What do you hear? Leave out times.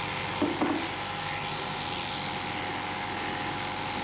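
Electric hand-held carpet cropping shears running steadily, a motor whine with cutting noise as they trim the wool pile along a carpet's edge.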